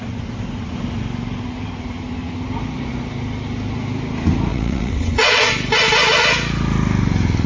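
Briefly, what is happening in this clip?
Heavy lorry diesel engine running on a hill road.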